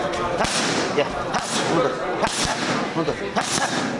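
Boxing gloves striking a trainer's pads in a boxing gym, about six sharp smacks at an uneven pace, with voices underneath.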